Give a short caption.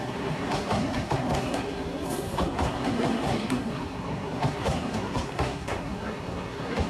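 JR Shikoku 8000-series electric train pulling in alongside the platform.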